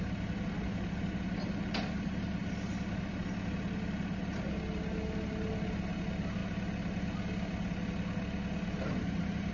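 Car-transporter truck's engine idling steadily, with a single sharp click about one and a half seconds in.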